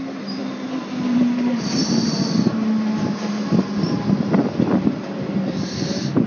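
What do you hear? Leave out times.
Electric suburban train pulling into the platform: a low motor whine falling slightly in pitch over many rapid wheel clicks.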